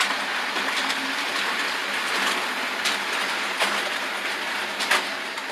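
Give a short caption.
HO scale model train running on sectional track: a steady whir from the locomotive motors and wheels.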